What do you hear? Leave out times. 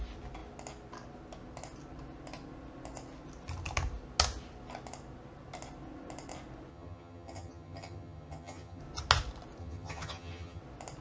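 Computer keyboard keystrokes and mouse clicks, faint and scattered, coming in short clusters with pauses between, over a low steady hum.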